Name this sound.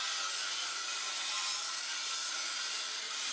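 metalwork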